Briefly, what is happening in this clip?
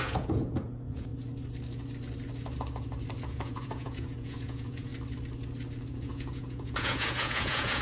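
Kitchen knife cutting through Korean radish on a wooden cutting board: irregular sharp knocks of the blade hitting the board, some louder than others.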